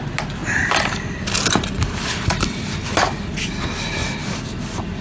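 Plastic toys being handled, with four sharp clicks and knocks spread over the first few seconds.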